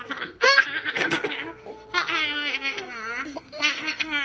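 Baby laughing in several bursts of pulsing, high-pitched laughter.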